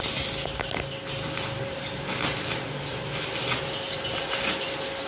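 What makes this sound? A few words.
arc welder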